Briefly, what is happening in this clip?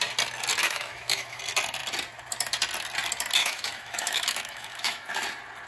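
Glass marbles clattering and rolling through a plastic marble run, with a dense stream of rapid clicks as they hit the tracks, funnels and motorized elevator.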